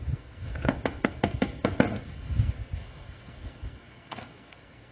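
A quick run of about seven sharp clicks a little over half a second in, then a dull thump and two single knocks later on, over a low wind rumble on the microphone. No gunshot.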